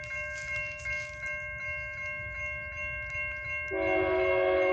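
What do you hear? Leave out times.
Railroad crossing warning bell ringing in a steady repeating pattern over a low rumble.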